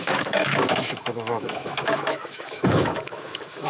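A man's voice, indistinct, then a single sudden thump about two and a half seconds in.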